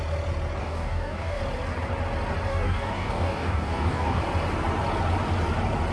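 KiHa 48 diesel railcar engine running: a steady low rumble that grows gradually louder, with a faint steady tone coming in near the end.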